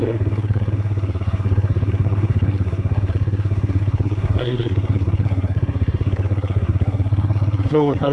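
Motorcycle engine running steadily with a fast, even beat while riding along a dirt track.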